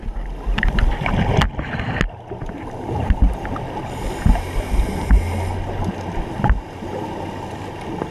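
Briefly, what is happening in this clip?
Muffled underwater rush of water moving past an action camera's housing on a drift dive.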